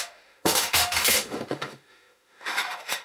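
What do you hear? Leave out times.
A plate holder being opened and the exposed tintype plate taken out.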